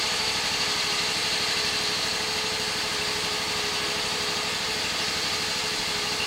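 Sewer hydro-jetter's engine and high-pressure pump running steadily while jetting roots out of a sewer main: an even mechanical hum with a steady tone and a hiss, no change in pace.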